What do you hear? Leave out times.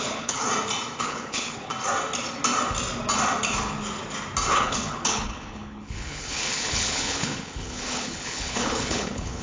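Spatula scraping and knocking against a steel kadhai in quick repeated strokes, stirring onion-garlic paste frying in hot oil.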